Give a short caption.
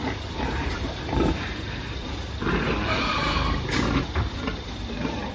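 Pigs grunting and squealing in a pen as a boar moves among the sows.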